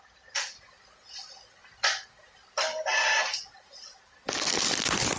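Rubbing and knocking on a phone's microphone as the phone is picked up and handled, the loudest sound, lasting about a second near the end. Before it come a few sharp clicks and a short pitched call under a second long.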